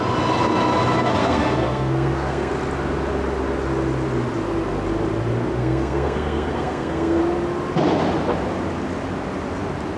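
Vehicle noise on a street: a steady low rumble with held whining tones, and a sudden clank about seven and a half seconds in.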